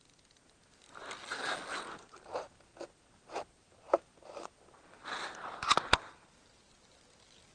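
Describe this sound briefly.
Crunching and scraping in packed snow on lake ice: a rough stretch.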